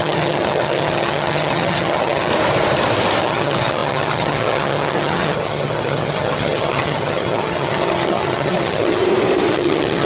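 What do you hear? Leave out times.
A train rolling along the track: a steady running rumble with occasional wheel clicks.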